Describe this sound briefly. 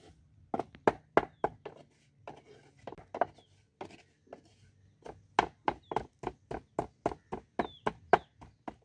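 Pestle pounding garlic cloves with salt in a wooden mortar.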